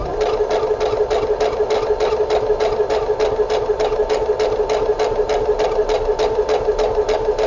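Brother CS6000i sewing machine sewing a straight seam through fabric: the motor spins up a little under gentle pressure on the foot pedal, then runs at a steady speed with a hum and an even, rapid clicking of the needle, about four stitches a second.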